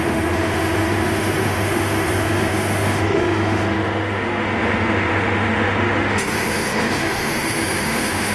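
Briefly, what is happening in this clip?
CZ300/1 metal lathe running steadily, its motor and drive humming, while the radius ball turner's tool cuts a brass workpiece with a scraping sound.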